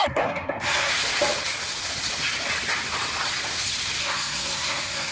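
A Blue-Point air grinder's whine falls in pitch as it spins down, followed by a few clicks. Then a steady hiss with a low rumble under it.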